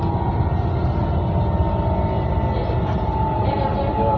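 Copenhagen Metro driverless train (AnsaldoBreda) running along the track, heard inside the car: a steady low rumble with a constant whine from the drive.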